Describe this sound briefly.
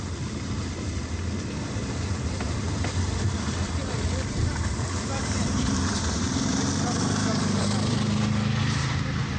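Steady low rumble of a car's engine and tyres on a snowy road, heard inside the cabin.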